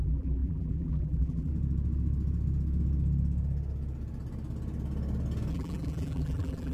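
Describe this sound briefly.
Fishing boat's engine running steadily under way, a low drone.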